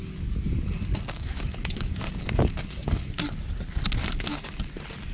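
Wind rumbling on the microphone of a handheld camera while it is carried along on foot, with scattered short crunches and clicks of footsteps and handling. The loudest of these come about three seconds in and near the end.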